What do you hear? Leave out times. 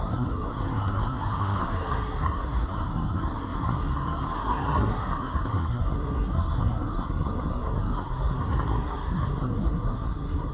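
Steady road and wind noise from a bicycle riding on wet pavement: a low rumble and rush of wind over a handlebar-mounted camera microphone.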